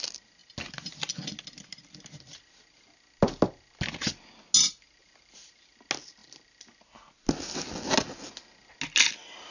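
Hands handling small fishing tackle on a wooden tabletop: scrapes and rustling broken by several sharp clicks and knocks.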